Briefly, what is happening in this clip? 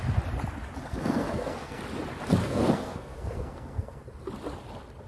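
Wind gusting across the microphone, with small waves washing onto a sandy beach.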